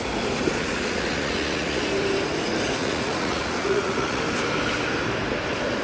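City bus driving past, its engine and tyre noise running steadily amid street traffic.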